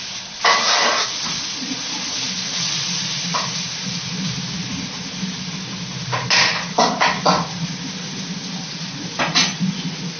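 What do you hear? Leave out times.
Cookware clattering at a stove.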